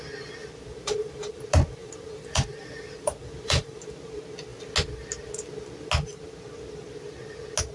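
Sharp, separate clicks and small snaps as fingers pick at the edge of a cured epoxy resin coaster, about eight at uneven intervals, over a faint steady hum.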